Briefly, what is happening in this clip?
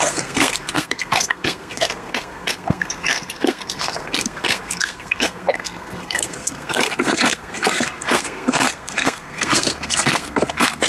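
Matcha shaved ice being chewed, a dense run of sharp crunches, mixed with a metal spoon scraping through the ice in a plastic tub.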